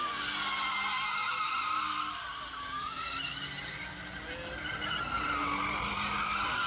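Cars drifting in circles on asphalt, tyres screeching in a wavering squeal over engines held at high revs. The sound eases off about halfway through and builds again near the end.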